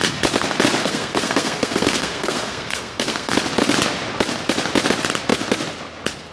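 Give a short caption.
Aerial fireworks bursting.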